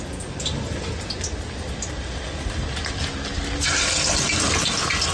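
Floured mullet pieces frying in hot oil in a large pot: a faint steady sizzle, then about four seconds in a sudden louder, crackling sizzle as another piece is lowered into the oil.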